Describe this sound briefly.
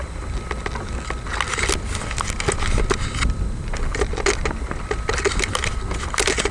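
Low wind rumble on the microphone with irregular crackling clicks and rattles throughout, from a camera moving along a paved trail.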